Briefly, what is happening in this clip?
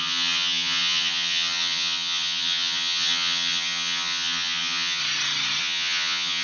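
Concrete saw with a large water-fed diamond blade cutting steadily into a concrete slab: an even high grinding hiss over a low, steady motor hum.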